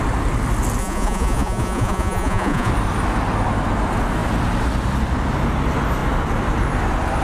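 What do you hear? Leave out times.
Road traffic noise from a city street.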